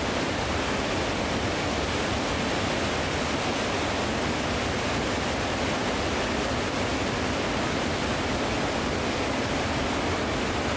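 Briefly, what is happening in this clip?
Whitewater rapids of the South Fork American River in flood, a steady rushing noise of high water.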